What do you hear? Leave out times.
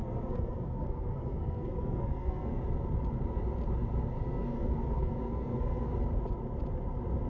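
Wind rushing steadily over the microphone of a bike-mounted action camera as a road bike rides at speed, a constant low rumble with no let-up.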